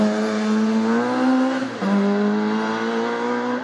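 Rally car engine accelerating hard through the gears, its note rising steadily and dropping sharply at an upshift about two seconds in and again near the end.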